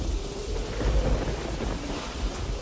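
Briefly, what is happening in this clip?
Thunderstorm: steady rain with thunder rumbling on and off.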